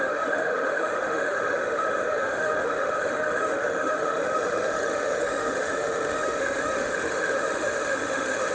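Model boat's Krick marine steam plant, built by Regner, with a double-cylinder oscillating engine, running while the boat is stationary: a steady hissing rush with several held tones above it.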